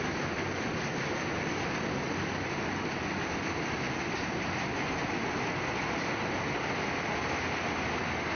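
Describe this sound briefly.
Maxiter combine harvester running in place: a steady, dense mechanical din of engine and moving parts.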